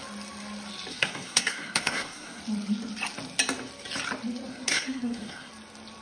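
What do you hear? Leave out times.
A spatula stirring and scraping food in a pan while it sizzles in oil, with frequent sharp clicks of the spatula against the pan and a steady low hum underneath.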